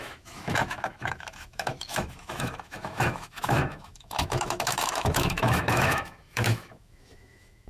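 Handling noise from the metal chassis and modules of a Wandel & Goltermann RME-4 receiver: an irregular run of clicks, knocks and rattles of metal and plastic parts. It comes in two dense clusters and ends with a sharp knock about six and a half seconds in.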